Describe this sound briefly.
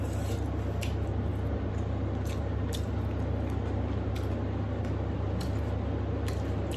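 Close-up eating sounds of a person eating rice and curry by hand: chewing, wet mouth clicks and smacks, and fingers mixing food on a metal plate.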